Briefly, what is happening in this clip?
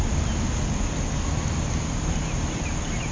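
Small electric motor on the boat humming steadily.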